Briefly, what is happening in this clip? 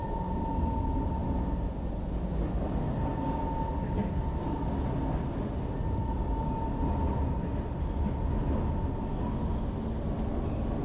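Singapore MRT train running through a tunnel, heard from inside the car: a steady rumble of wheels on rail.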